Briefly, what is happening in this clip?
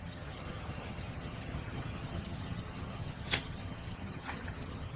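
Marinated yellow croaker sizzling in a wire grilling basket over a charcoal fire.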